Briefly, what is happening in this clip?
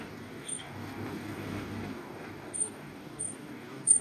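Electric dough sheeter running: its motor and conveyor belts make a steady hum as dough is fed through the rollers.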